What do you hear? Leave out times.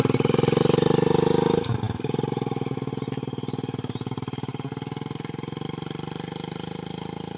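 Small commuter motorcycle pulling away.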